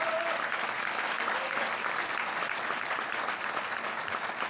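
Audience applauding: many hands clapping steadily, easing off a little toward the end.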